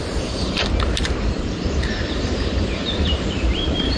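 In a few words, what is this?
ambience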